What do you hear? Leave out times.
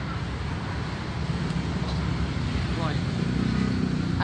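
Steady road traffic.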